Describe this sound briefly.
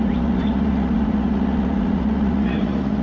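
Bobcat E35 mini excavator's diesel engine running steadily under hydraulic work as the arm and bucket are moved.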